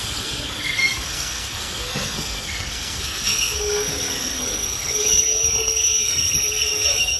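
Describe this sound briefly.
A steam-hauled train of vintage coaches led by Southern Railway Q class 0-6-0 locomotive 30541 running slowly into the platform, with a steady clatter and rumble of wheels on rail as the coaches roll past.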